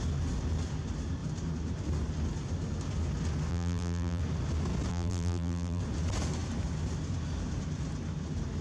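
Steady low rumble of a moving car: engine and tyre noise on the road.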